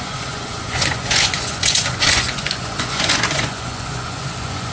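Light kitchen handling sounds: about half a dozen short, faint clicks and rustles over a low steady hum.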